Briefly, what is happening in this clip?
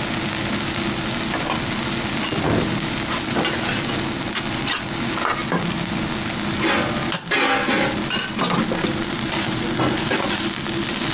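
Bacon strips sizzling steadily on a hot flat-top steel griddle.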